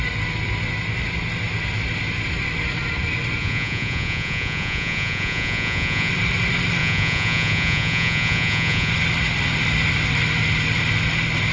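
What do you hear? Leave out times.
Malibu Wakesetter wake boat's inboard engine running under throttle, with water rushing past the hull and wind on the microphone.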